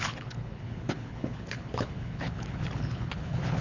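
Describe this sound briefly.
A big knife cutting through ocean sunfish flesh on a wet wooden board.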